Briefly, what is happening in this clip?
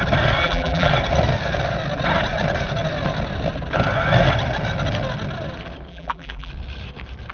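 Radio-controlled car driving, heard from a camera mounted on top of it: its motor whines up and down with the throttle over the noise of the tyres and chassis rattling along the ground.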